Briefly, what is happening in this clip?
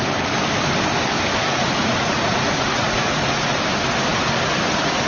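Small hot-spring waterfalls splashing over rocks into a pool.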